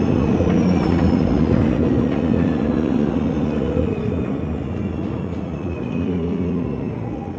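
Engine of a MAN NG 273 T4 articulated city bus running on LPG, with a faint high whine that slowly falls in pitch. The sound eases down gradually toward the end as the bus slows.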